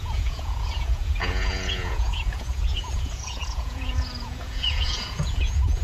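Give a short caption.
Scattered small bird chirps and whistles over a constant low rumble.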